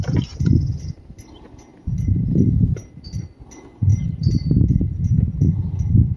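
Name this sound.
rag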